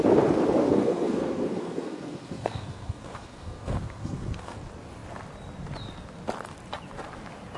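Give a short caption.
Wind buffeting the microphone.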